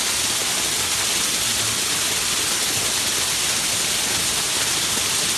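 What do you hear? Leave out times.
Forest stream spilling over small waterfalls: a steady, bright rush of running water.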